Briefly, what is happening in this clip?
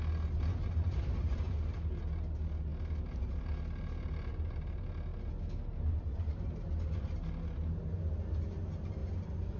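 Scania OmniCity N230UD double-deck bus's diesel engine and running gear heard from inside the passenger saloon while under way. A steady low rumble with the engine note rising and falling several times as the bus accelerates and eases off.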